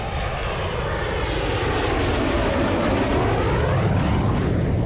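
Fighter jet on final approach with its gear down: a steady, loud jet-engine roar with a sweeping whine that falls and rises again as it passes, growing louder toward the end.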